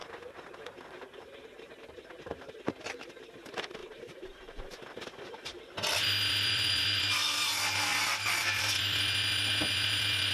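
A few light knocks as a plywood sheet is handled on a table saw. About five and a half seconds in, the saw starts suddenly with a steady hum and high whine, and then cuts through 3/4-inch plywood.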